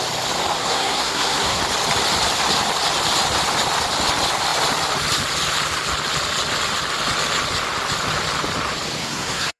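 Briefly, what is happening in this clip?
Small boat's outboard motor running steadily at speed, with water rushing past the hull.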